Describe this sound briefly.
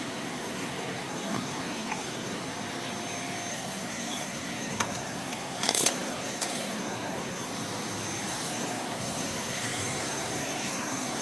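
Cordless stick vacuum running steadily as it is pushed over carpet, with a constant high whine over its motor noise. A few sharp clicks break through.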